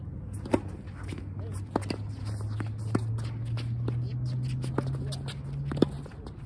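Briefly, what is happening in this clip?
Tennis balls struck by rackets and bouncing on a hard court in a doubles rally.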